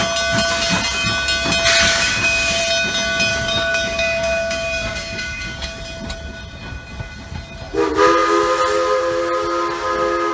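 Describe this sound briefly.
Durango & Silverton No. 476, an ALCO K-28 narrow-gauge steam locomotive, working past with a train. Its exhaust chuffs quicken as it gathers speed, over hissing steam and a steady high whine.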